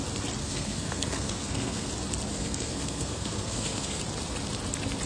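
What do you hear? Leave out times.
Pork belly slices sizzling on a hot grill pan.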